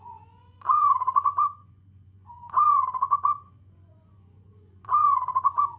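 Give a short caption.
Zebra dove (perkutut) cooing.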